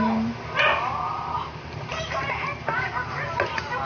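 A dog whining and yipping in short, high, wavering calls, with a sharp clink of a spoon on a dish near the end.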